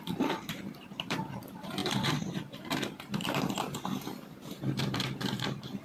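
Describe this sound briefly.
Calico cat eating dry kibble from a plastic bowl: faint, irregular crunching and clicking as the pellets are chewed and knock against the bowl.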